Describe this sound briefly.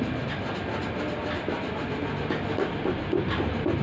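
A red crayon scribbling rapidly back and forth on paper while colouring in, a quick rhythmic scratching.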